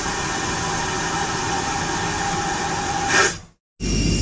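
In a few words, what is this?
aircraft toilet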